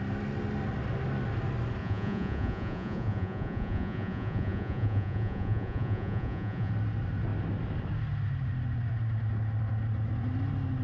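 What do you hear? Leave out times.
1997 Polaris XLT snowmobile's three-cylinder two-stroke engine running under way along the trail.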